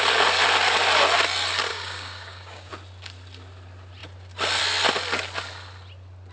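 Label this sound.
pole saw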